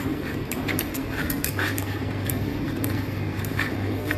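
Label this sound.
grater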